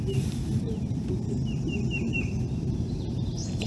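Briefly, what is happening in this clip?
Small birds chirping.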